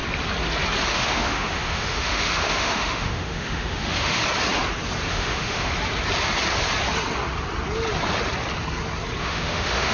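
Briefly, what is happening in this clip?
Small sea waves breaking and washing up over a sandy beach.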